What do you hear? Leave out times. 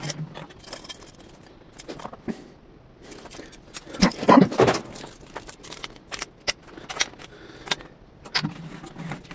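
Rotary sheet-metal roller machine turning a galvanized steel ring through its rollers: steady clicking and metallic rattling with a faint low hum.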